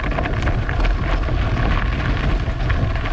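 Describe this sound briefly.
Riding noise from an e-bike on a trail: continuous wind rumble on the microphone with tyre and drivetrain noise, and a faint steady whine from the electric motor running underneath.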